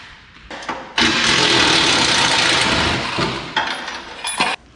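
DeWalt cordless drill run in one burst of about two seconds, starting just over a second in and dying away, followed by a few sharp metal clanks.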